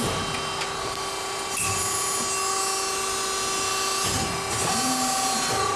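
CNC hydraulic press brake running its bend cycle on an 11-gauge stainless steel channel: the hydraulic pump hums steadily, and rising-and-falling whines come as the ram and servo back gauge move, near the start and again several times in the second half. A few light metallic clicks, the sharpest near the end.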